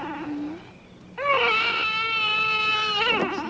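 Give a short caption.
A baby crying.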